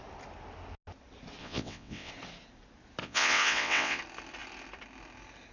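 A few light clicks and knocks, then a louder crunching clatter just before three and a half seconds in that dies away over about a second: a stand fan's plastic parts and wire grille being knocked about as it is broken apart.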